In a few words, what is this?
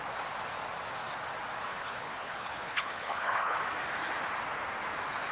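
songbird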